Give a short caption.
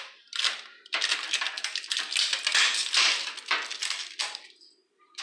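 Handling noise at the back of a microwave: quick clicks, rattles and plastic crinkling as its power cord is unwound and freed from a plastic tie.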